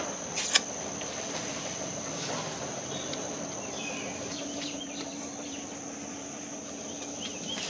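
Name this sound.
outdoor ambience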